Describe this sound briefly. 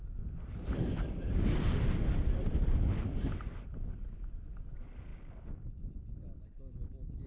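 Wind buffeting a pole-held action camera's microphone in tandem paraglider flight: a steady low rumble.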